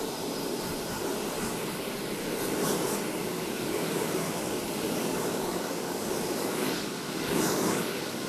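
Hand-held hair dryer blowing steadily, with slight swells as it moves, switched off at the end.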